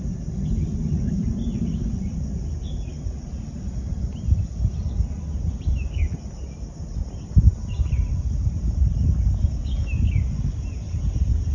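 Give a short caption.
Park ambience: a steady high insect drone with scattered short bird chirps over a low rumble.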